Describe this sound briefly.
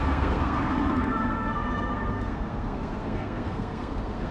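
Paris Métro train running through the station.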